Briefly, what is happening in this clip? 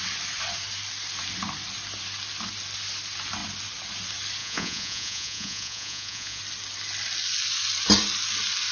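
Meat pieces and ground spices frying in oil in a nonstick karahi, a steady sizzle, while a silicone spatula stirs them, scraping and tapping the pan.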